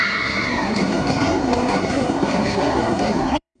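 Homemade electric car driven by a belted electric motor, running across a rink floor: a steady rushing noise of the motor and wheels, with a high held squeal that drops away just after the start. The sound cuts off suddenly near the end.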